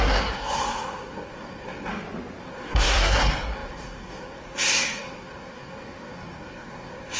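Barbell loaded with rubber bumper plates bouncing and settling on the floor after being dropped from overhead, then another heavy thud about two and a half seconds in and two lighter knocks later.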